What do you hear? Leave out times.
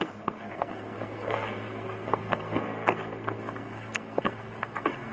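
Close-miked eating by hand: irregular crunchy clicks and crackles of chewing, with fingers picking food from a plastic container.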